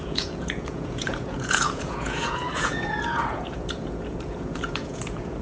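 Close-up eating sounds: a boiled crab leg shell being picked apart by hand and the meat chewed, with many scattered small clicks and crunches.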